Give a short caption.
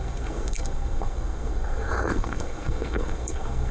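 Soft mouth sounds of someone tasting espresso.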